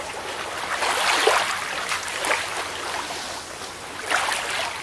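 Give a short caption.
Small waves of a calm sea washing in on the shore, each a soft hiss that swells and fades.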